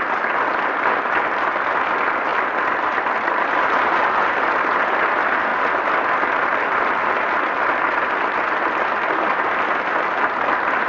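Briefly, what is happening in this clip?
A large audience applauding. The applause starts suddenly as the sung aria ends and stays steady.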